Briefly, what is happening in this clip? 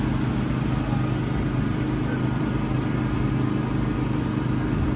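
Steady low engine hum that keeps an even pitch and level throughout.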